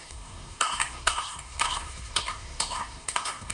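Metal spatula scraping and tapping minced garlic out of a ceramic bowl into a wok: a quick run of clinks and scrapes, about three or four a second, starting about half a second in, over a faint sizzle of butter and oil.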